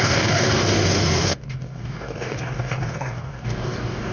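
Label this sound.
forklift engine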